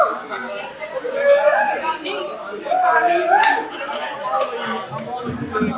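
People talking in the room, quiet and indistinct, with a few light clicks.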